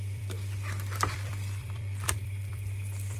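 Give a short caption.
Beaten eggs frying in a non-stick pan with a faint sizzle over a steady low hum, and a few light taps and scrapes of a metal spatula as the egg is folded.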